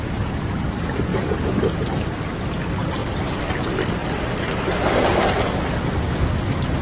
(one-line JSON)
{"title": "Jizazalay, Ponso no Tao - Tidal and wave", "date": "2014-10-29 10:15:00", "description": "sound of the waves, Tidal and wave\nZoom H2n MS +XY", "latitude": "22.08", "longitude": "121.52", "altitude": "9", "timezone": "Asia/Taipei"}